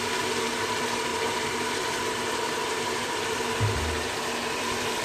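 Steady, quiet hiss with a faint hum from beef cooking in a pressure cooker on a gas stove, with a short, soft low thump about four seconds in.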